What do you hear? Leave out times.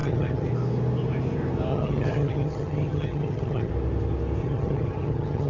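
Cabin sound of a Mercedes-Benz O530 Citaro city bus under way: its OM906hLA six-cylinder diesel runs with a steady low drone.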